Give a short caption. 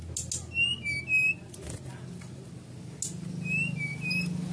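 Brown-chested jungle flycatcher (SRDC) in breeding condition, calling in short, high, hooked whistles and chips that come in irregular runs.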